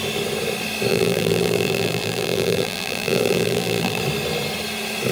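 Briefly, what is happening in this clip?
Electric hand mixer running steadily at low speed, its two beaters churning cake batter in a glass bowl. The motor hum and its high whine hold steady, while the churning of the batter swells and dips as the beaters are moved through the bowl.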